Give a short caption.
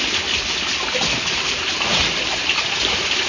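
Shallow forest stream trickling steadily over rocks.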